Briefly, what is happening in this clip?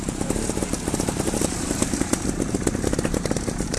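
Trials motorcycle engine running close to the camera.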